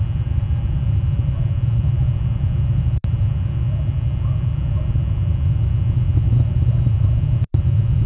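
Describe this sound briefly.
Steady low rumble picked up by an outdoor nest-camera microphone on a live stream.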